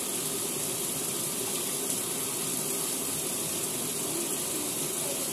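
Steady hiss of background noise at an even level throughout, with faint wavering voice-like tones near the end.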